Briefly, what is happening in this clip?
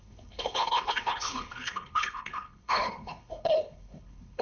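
Laughter in several bursts.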